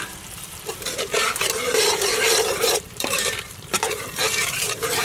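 Metal ladle stirring a pot of simmering pork bone soup, scraping against the sides and bottom of the metal pot in repeated, irregular strokes with brief pauses, over a light bubbling of the liquid.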